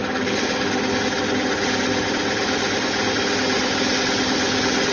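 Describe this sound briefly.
Motor-driven malt-cleaning machine running steadily with a hum, malt grains hissing as they pour in and run over its sieve screens.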